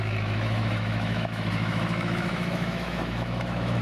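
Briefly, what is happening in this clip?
John Deere 2040 tractor's four-cylinder diesel engine running under load as it pulls a loaded two-axle trailer past.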